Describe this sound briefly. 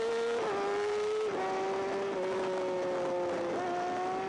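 Yamaha R6 inline-four sport bike engine heard from the bike itself at track speed, with wind noise.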